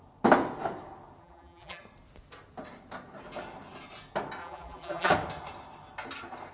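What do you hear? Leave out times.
Spade wire connectors being pulled off the terminals of a dryer's heating element assembly, with needle-nose pliers and by hand: scattered sharp clicks and light metal taps.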